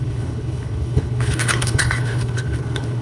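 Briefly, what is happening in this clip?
Teal cardstock being handled and folded by hand: soft rubbing, scraping and small clicks of stiff paper.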